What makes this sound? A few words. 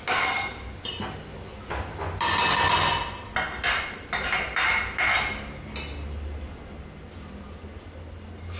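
sizzling food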